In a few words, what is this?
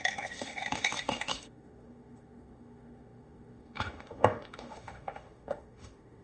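mixing bowl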